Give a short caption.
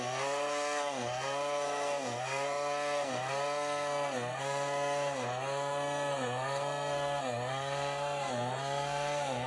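New West 070 two-stroke chainsaw with a long Stihl bar ripping lengthwise through a log, running under load.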